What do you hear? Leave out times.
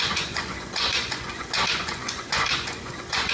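Small DC electric motor driving a homemade magnet-and-flywheel mechanism.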